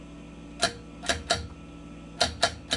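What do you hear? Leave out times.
Rotary channel selector of a vintage Admiral television being turned, clicking through its detents: six sharp clicks in three quick groups, over a steady low electrical hum.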